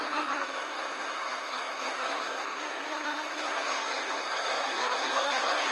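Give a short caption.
CNC vertical machining centre running, its right-angle milling head spinning a cutter at a workpiece clamped in a vise: a loud, continuous machining whirr with a steady hum.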